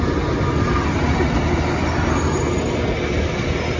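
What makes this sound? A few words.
combine engine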